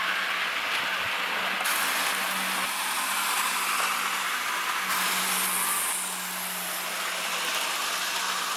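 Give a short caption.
Electric model trains running on sectional track: the motors whir and the wheels run on the rails, getting louder and softer as the trains pass, over a steady low hum.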